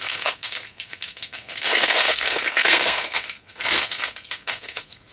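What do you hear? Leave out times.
Small clear plastic packaging bag crinkling in irregular bursts as it is handled and opened.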